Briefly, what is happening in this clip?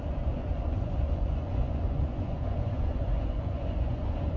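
Steady road and engine noise inside the cabin of a moving Jeep Wrangler: a loud low rumble with a faint steady hum above it.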